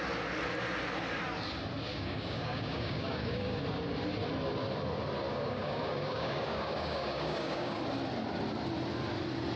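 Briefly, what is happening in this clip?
A field of dirt late model race cars running on the track, their V8 engines making a loud, steady mass of engine noise with rising and falling pitch as cars pass.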